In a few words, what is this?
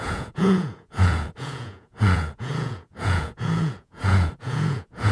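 breathing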